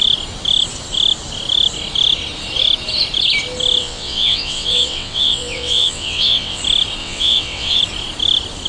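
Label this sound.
insect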